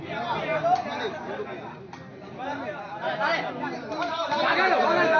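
Crowd of spectators at a sepak takraw match talking at once, the many voices growing louder toward the end. A few sharp knocks from the takraw ball being kicked come through the chatter.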